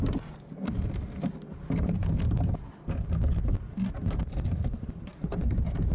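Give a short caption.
A gusty low rumble of wind on the microphone, with many scattered clicks and knocks as the carbon-fibre air filter box and its intake hose are handled and worked loose.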